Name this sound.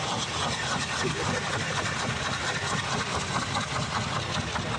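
fireworks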